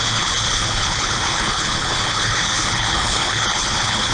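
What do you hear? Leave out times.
Tekna gravity-feed spray gun with a 1.4 tip spraying clear coat: a steady, even hiss of air and atomised clear with the trigger held down, at a low pressure of around 22 psi.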